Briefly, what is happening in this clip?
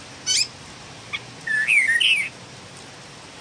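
Philippine bulbul calling over and over.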